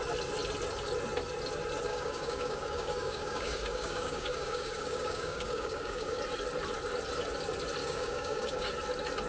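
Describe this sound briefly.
Garlic pieces deep-frying in a large karahi of hot oil: a continuous, steady sizzle and bubbling of the oil, over a steady hum.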